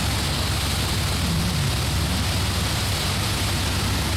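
Steady rush of churning wake water beside a moving ship, over a low steady engine hum. A faint engine note dips and rises briefly about one and a half seconds in.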